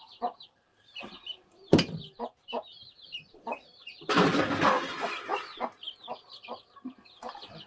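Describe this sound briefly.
Chickens clucking over constant high-pitched chirping, with scattered clinks of a metal ladle against aluminium pots.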